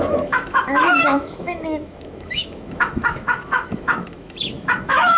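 Chickens clucking in short repeated calls, with two louder, longer rooster-like calls, one about a second in and one about five seconds in.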